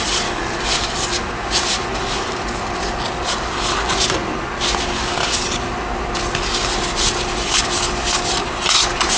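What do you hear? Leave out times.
Baseball trading cards handled by hand: stiff cardboard cards sliding and flicking past one another as a stack is sorted, a string of soft, irregular rustles and clicks.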